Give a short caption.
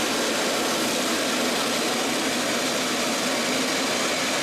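Boeing 777-300ER's twin GE90 turbofan engines running at taxi power as the airliner taxis and turns onto the runway.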